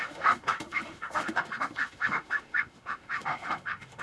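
Domestic ducks quacking in a quick, steady run of short calls, several a second.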